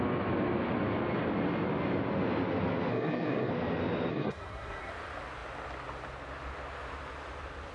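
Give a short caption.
Airbus A300-600ST Beluga's jet engines passing overhead, a loud rush of engine noise with a whine that falls slightly in pitch.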